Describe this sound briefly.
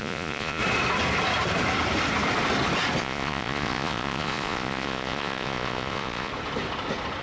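A passenger train's coaches rolling past close by with a steady rumble and rattle of wheels on rail.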